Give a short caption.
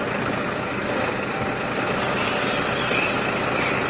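Fire engine's diesel running steadily.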